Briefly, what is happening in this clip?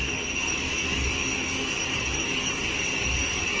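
Chevalier 2040 VMC-L CNC vertical machining center running, with a steady machine hum.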